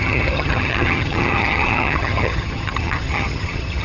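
Sea kayak being paddled: paddle blades dipping and splashing, with water lapping at the hull and a steady low rumble underneath.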